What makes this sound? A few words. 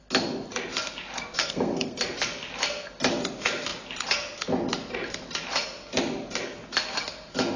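tapping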